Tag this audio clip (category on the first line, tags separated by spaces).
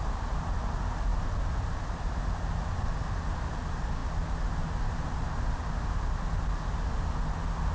Soundscapes > Nature
phenological-recording nature alice-holt-forest raspberry-pi field-recording soundscape natural-soundscape meadow